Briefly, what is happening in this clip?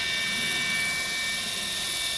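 Electric motor and gearing of a large five-blade RC helicopter spooling up the rotor.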